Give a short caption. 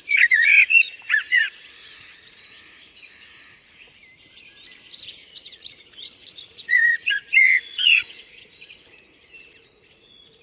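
Common blackbird singing.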